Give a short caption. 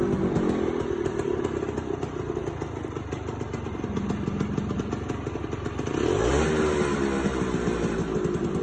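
Vespa 50 Special scooter's small two-stroke engine, fitted with a performance exhaust, starting up and running loudly.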